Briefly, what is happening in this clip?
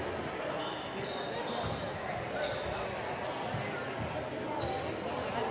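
Basketball bouncing on a gym's hardwood floor, several separate bounces, over crowd chatter and voices echoing in the hall.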